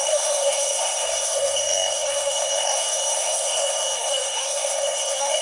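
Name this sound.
noise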